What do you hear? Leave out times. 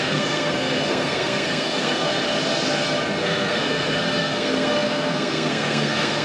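Pallet mill machinery running steadily: a loud, even drone of electric motors and spinning saws with several held tones, no distinct cuts standing out.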